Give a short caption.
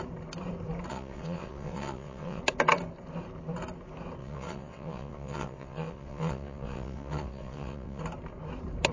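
Fat bike rolling on asphalt: a steady hum from its knobby tyres and a mechanical ticking from the drivetrain.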